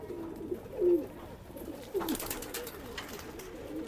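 Domestic pigeons cooing: several short low calls that drop in pitch, with a brief run of sharp clatters about halfway through.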